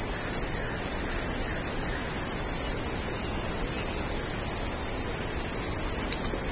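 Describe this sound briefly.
Steady high-pitched chorus of forest insects, a continuous drone that does not change, with a few faint clicks.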